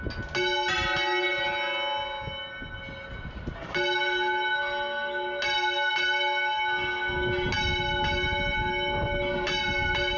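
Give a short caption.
Church bell swung full circle on its counterweighted yoke, Valencian-style volteo. A few spaced strokes come first.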